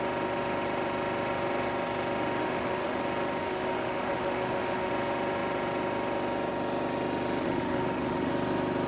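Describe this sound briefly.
Hatlapa L20 marine air compressor, an electric-motor-driven piston compressor, running steadily with a continuous mechanical sound and hum.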